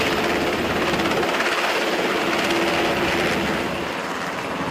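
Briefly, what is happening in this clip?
MH-60S Sea Hawk helicopter hovering with a slung cargo net, its rotors and twin turboshaft engines running in a steady, dense noise with a low hum underneath.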